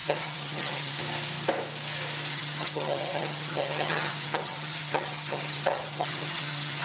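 Chopped onions sizzling in melted butter in a nonstick pan, with a wooden spatula scraping and tapping against the pan about once or twice a second as they are stirred.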